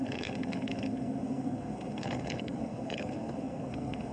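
Car interior on a rough back road: steady engine and road rumble with a low hum, broken by bursts of quick clicking rattles, which the driver puts down to the camera.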